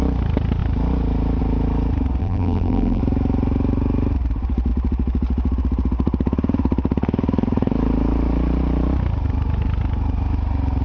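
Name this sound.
motorcycle engine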